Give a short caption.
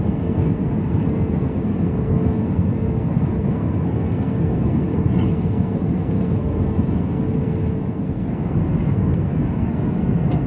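Steady cabin noise of a jet airliner in flight, heard inside the cabin: engine and rushing air.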